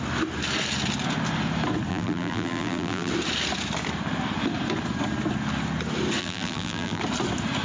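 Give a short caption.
A small engine running steadily, with scraping and knocks from concrete-filled buckets being handled and passed along.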